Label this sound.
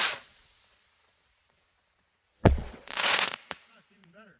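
firework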